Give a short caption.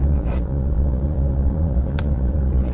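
Paper food wrappers crinkling and a handheld phone being handled as a fast-food sandwich and sides are moved about and lifted.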